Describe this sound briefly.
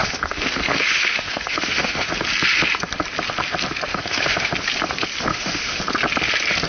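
Scott Aspect 35 mountain bike ridden fast down a dirt singletrack: knobbly tyres rolling over dirt and roots, with a constant dense rattle and clatter from the bike over the bumps, and wind on the microphone.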